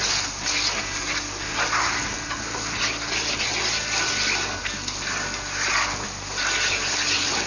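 A spatula stirring thick peanut-and-sesame masala gravy in a kadai as it cooks: a wet swishing scrape with each stroke, coming every second or two, over a steady low sizzle from the pan.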